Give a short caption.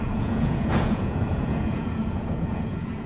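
Coal train wagons rolling past, a steady rumble broken by irregular sharp clicks of wheels over rail joints.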